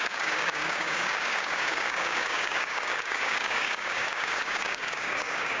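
An audience applauding, many hands clapping at once at a steady level.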